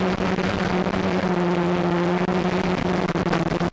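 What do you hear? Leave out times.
Walkera X350 Pro quadcopter's brushless motors and propellers whirring, a steady hum over rushing air, picked up by the camera on the quad.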